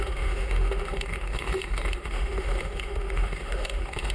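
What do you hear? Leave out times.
Bicycle rolling over a gravel carriage road, heard from a handlebar-mounted camera: a steady rumble of wind and vibration on the microphone.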